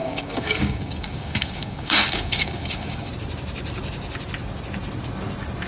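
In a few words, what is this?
salt shaker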